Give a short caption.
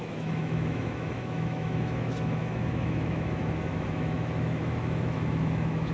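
A car ferry's engines and machinery running with a steady low drone, under a constant rushing noise.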